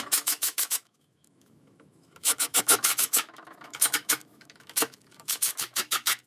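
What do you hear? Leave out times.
A power drill with a masonry bit boring steadily into a concrete pier.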